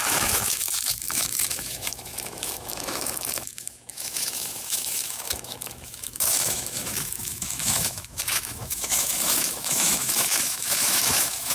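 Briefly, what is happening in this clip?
Plastic fertilizer bag crinkling and rustling as a gloved hand scoops starter fertilizer out of it, in irregular bursts, along with hands rustling in soil and dry leaves at the planting holes.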